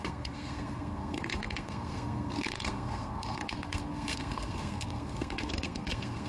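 Hook knife paring shavings from the bowl of a green-wood spoon, cutting with the grain: about five short strokes, each a quick crackly cluster of slicing clicks.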